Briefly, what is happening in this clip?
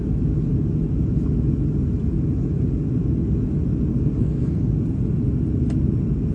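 Steady, loud rumble of cabin noise inside an Airbus A330-300 in flight, the engine and airflow noise heard from a window seat over the wing.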